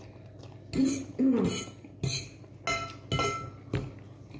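Close-up eating sounds from a mouthful of fettuccine: a few short slurping and mouth noises, then a metal fork clinking and scraping against the ceramic bowl as more pasta is twirled.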